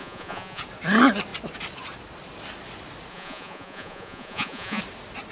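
A small puppy gives a few short yips while playing, the loudest about a second in, with a rise and fall in pitch, and two more brief ones around four seconds in.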